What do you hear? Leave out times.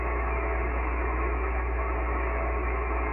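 Steady hiss of HF band noise from an Icom IC-7300 transceiver's speaker, thin and muffled, with no station readable.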